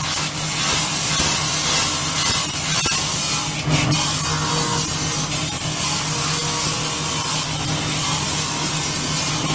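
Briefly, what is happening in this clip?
Motor-driven grinding wheel shaping and smoothing a stone sphere pressed against it: a steady rasping grind with a bright hiss over the motor's low hum.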